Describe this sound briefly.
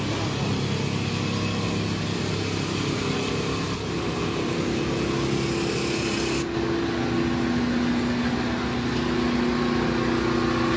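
A small engine running steadily with a low hum under the street noise.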